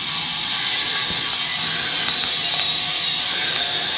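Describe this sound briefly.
A steady high-pitched hiss of noise, unchanging throughout.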